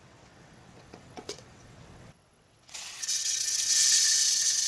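Whole coffee beans poured from a container into a coffee grinder's plastic hopper: a loud, steady rattling cascade lasting about three seconds, preceded by a few light clicks of handling.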